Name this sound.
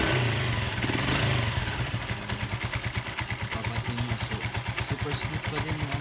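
motorcycle engine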